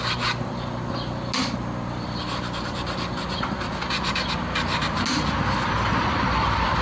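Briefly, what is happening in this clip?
Cloth rag rubbing over a plastic helmet shell, a steady scuffing, broken by four sharp knocks as the helmet is handled.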